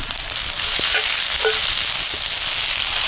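Sliced fennel sizzling in oil in a cast iron skillet over a campfire, stirred with a metal slotted spoon. A few sharp clicks of the spoon against the pan break through the steady sizzle.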